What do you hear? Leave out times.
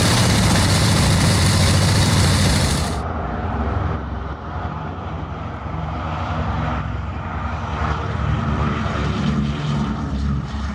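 A Wright R-3350 Duplex-Cyclone 18-cylinder twin-row radial aircraft engine running loud on a trailer test stand, its propeller turning.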